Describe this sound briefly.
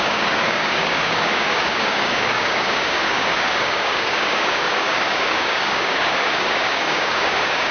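Creek water rushing and churning over rocks in a shallow rapid: a steady, even rush that holds the same level throughout.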